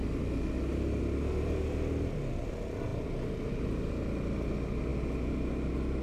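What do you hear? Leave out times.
Motorcycle engine running under way, heard from the riding bike.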